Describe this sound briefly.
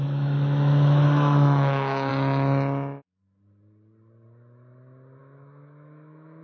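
Mazda MX-5 NA 1.6 four-cylinder engine through an AG Works aftermarket exhaust.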